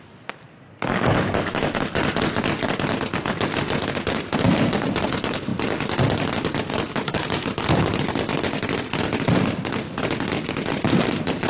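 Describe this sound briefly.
Fireworks display: a fading crackle.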